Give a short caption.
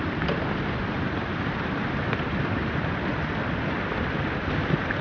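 Small-scale RC crawler's tyres crunching over gravel and rock in a steady gritty crackle.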